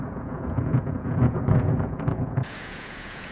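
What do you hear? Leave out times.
Recorded thunder: several peals.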